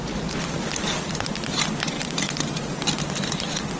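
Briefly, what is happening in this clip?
Small wood fire in a twig stove crackling, with irregular sharp pops and ticks.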